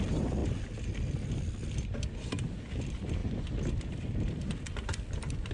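Banshee Spitfire mountain bike rolling fast over rocky singletrack: a steady rumble of tyres and wind buffeting the microphone, with scattered sharp clicks and rattles from the bike over the rock.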